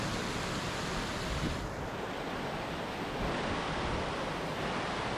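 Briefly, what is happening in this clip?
Flowing stream water rushing steadily.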